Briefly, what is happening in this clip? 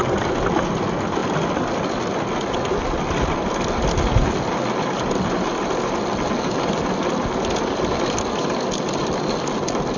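Hundreds of glass marbles and larger balls rolling down a long perforated-board chute: a dense, continuous clattering rattle.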